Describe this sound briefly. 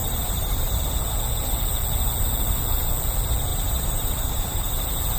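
A steady chorus of crickets chirping, over a constant low rumble.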